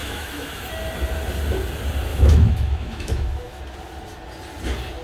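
Hanshin 5001-series train car standing at a platform: a sharp click, then a heavy low thud about two and a half seconds in and lighter knocks after, from the sliding doors on the far side of the car closing.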